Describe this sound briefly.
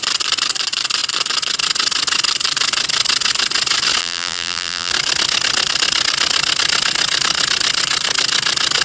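Handmade brass V-twin model steam engine running steadily, new and not yet run in: an even, continuous hiss of exhaust steam.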